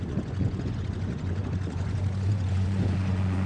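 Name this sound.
aircraft propeller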